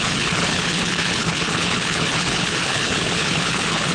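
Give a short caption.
Cessna 172N's four-cylinder Lycoming engine and propeller droning steadily in flight, heard from outside the fuselage with a strong, even rush of airflow over the microphone.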